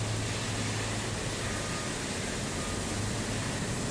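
Electric arc furnace running: a steady rushing noise with a low hum underneath, the hum strongest in the first second or so.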